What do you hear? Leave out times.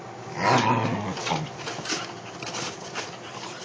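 Two dogs play-fighting.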